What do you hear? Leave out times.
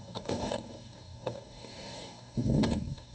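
Rear trunk of a Honda Gold Wing trike being unlatched and opened: scattered clicks and one sharp click.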